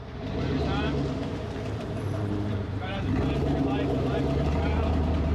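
Engine of a large road vehicle running with a loud, deep, steady drone that builds over the first second, with faint voices underneath.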